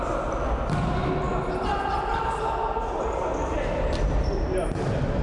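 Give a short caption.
Futsal ball being kicked and bouncing on the hard floor of a sports hall, the knocks echoing in the large hall.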